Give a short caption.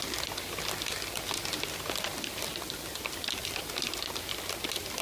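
H0-scale model train wheels clicking and rattling over the rail joints and points as a model diesel locomotive and its string of tank wagons roll past.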